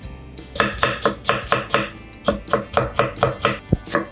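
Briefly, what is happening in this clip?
Kitchen knife slicing a cucumber on a wooden cutting board.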